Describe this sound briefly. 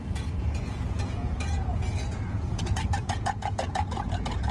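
Eggs being beaten in a steel tumbler with a metal spatula.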